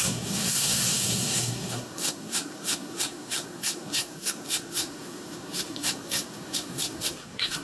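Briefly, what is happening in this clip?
Chef's knife mincing green onion on a bamboo cutting board.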